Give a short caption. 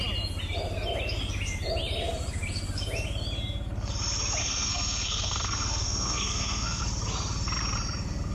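ATV engine running at low speed with a steady low rumble, while twigs and brush crackle and scrape against the machine as it pushes through undergrowth.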